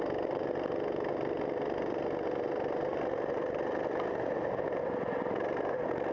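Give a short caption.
Racing kart engine heard from on board, running hard throughout.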